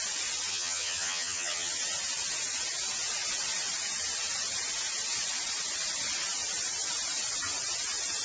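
Onions, sweet peppers, celery and green onions sizzling in oil in a wide metal cooking disc over a wood fire: a steady, even hiss of frying.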